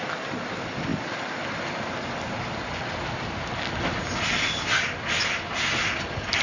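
Mercedes 4x2 tractor unit reversing a steel tipper semitrailer, its diesel engine running steadily at low speed. From about four seconds in come a series of short hissing bursts of air from the brakes as the rig slows.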